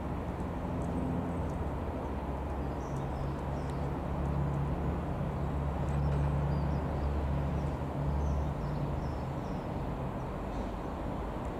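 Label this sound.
light aircraft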